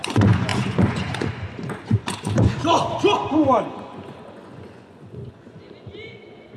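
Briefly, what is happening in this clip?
Table tennis rally.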